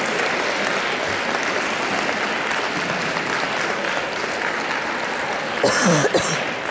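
Audience applauding steadily. About six seconds in, a couple of short, loud cries with falling pitch break over the clapping.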